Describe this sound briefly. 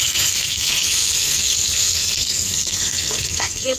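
Brinjal (eggplant) slices sizzling steadily as they shallow-fry in hot oil in a metal karai, with a few light clicks of a metal spatula as the slices are turned.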